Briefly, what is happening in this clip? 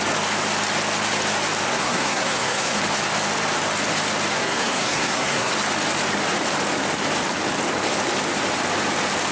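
Dragon boat paddles splashing and water rushing past the hull in a steady, even hiss, with a steady low hum underneath.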